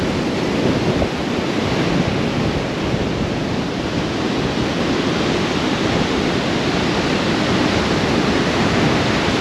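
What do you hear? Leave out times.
Sandstorm wind rushing over the microphone, mixed with a steady wash of ocean surf on the beach.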